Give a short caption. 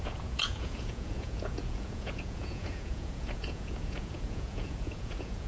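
Close-miked eating of a bossam meal of boiled pork, kimchi and salad: chewing and crunching.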